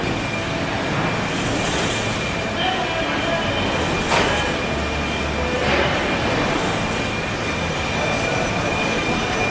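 Steady factory-floor machinery noise: a continuous low rumble and hiss with a thin high whine running through it, and a couple of brief knocks about halfway through.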